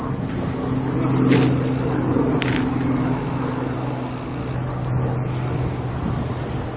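Steady low hum of an idling engine, with two short sharp clicks about one and a half and two and a half seconds in.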